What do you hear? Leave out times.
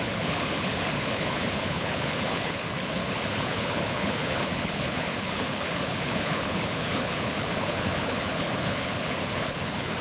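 Waterfall in heavy flow, a steady rushing roar of falling white water.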